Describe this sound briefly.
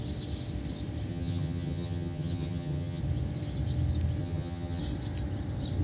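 Outdoor ambience.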